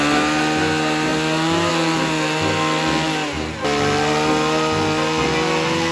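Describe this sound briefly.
Gas chainsaw running and cutting into a block of wood, its pitch dipping and rising as it loads up in the cut.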